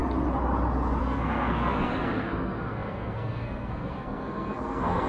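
Road traffic: cars passing on an asphalt road, their tyre and engine noise swelling about two seconds in and again near the end.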